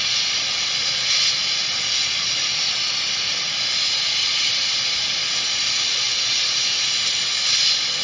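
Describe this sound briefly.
Oxygen and MAP-Pro fuel torch flame hissing steadily as it burns down into a homemade Verneuil flame-fusion furnace.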